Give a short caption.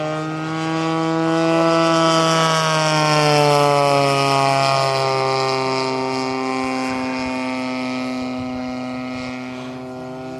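Single-cylinder two-stroke petrol engine (DLE 35cc) of a large RC model Spitfire running steadily in flight.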